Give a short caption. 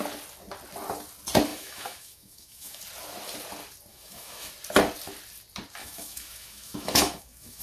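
Bare feet squishing and kneading moist chocolate cake in a stainless steel bowl: soft wet squelching broken by irregular sharp sticky smacks and clicks.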